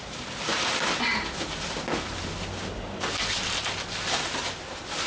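Bubble wrap and plastic packaging rustling and crinkling as it is handled and pulled open, with a few sharp clicks about a second apart.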